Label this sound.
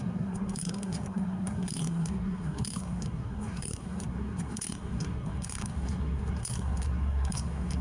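ratchet wrench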